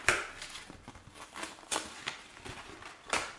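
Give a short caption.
Foil trading card packs crinkling and rustling as they are handled, with scattered sharp clicks and taps.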